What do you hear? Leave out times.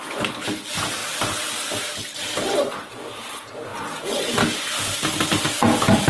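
Kitchen tap running into a stainless steel sink as a plastic fermenter bucket and its lid are rinsed to clear off bleach sanitiser, water splashing and sloshing.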